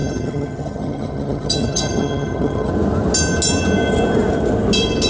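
Vintage electric streetcar rolling past close by on its rails with a steady rumble. Its bell clangs in quick double strikes about every second and a half.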